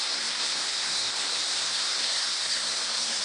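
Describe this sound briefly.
Small waterfall falling into a rock pool.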